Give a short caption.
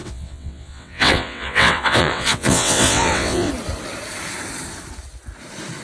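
Snowboard sliding and scraping across packed snow, with a few sharp knocks before it.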